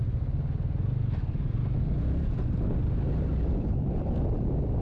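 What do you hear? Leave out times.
Motorcycle riding at speed: heavy wind rush on the camera microphone over the engine's note.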